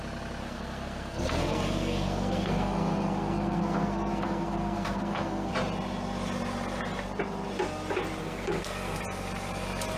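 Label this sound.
excavator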